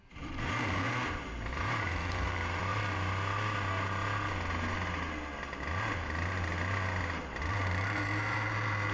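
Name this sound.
go-kart engine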